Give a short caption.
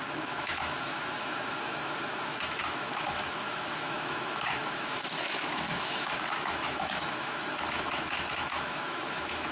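Computer keyboard keys pressed irregularly to move through BIOS menus and change settings: single clicks and short quick runs of key presses.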